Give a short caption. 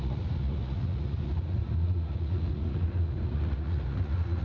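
Electric trams on the Alexandria Ramleh line.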